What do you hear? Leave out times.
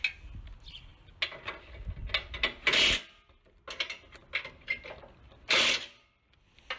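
Ratchet wrench clicking in short runs as bolts are driven.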